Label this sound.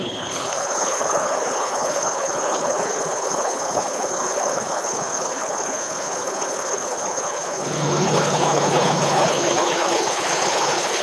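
insects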